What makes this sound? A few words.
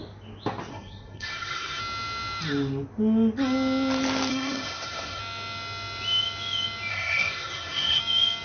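rotary tool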